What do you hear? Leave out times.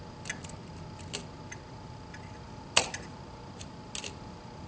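Small metallic clicks and clinks from working on a duplex electrical receptacle: wire being hooked onto its brass terminal screws and a screwdriver turning and tightening them. The clicks come irregularly.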